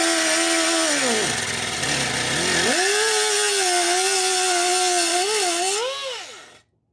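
Small high-speed grinder with a cut-off wheel cutting through a steel suspension bracket tab: a steady high whine with a harsh hiss. The whine slows sharply about a second in and picks back up, then stops abruptly near the end.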